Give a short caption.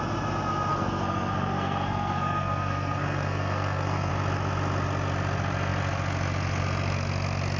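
Tractor diesel engine running steadily under load while powering a wheat thresher, with a steady high whine and a rushing noise.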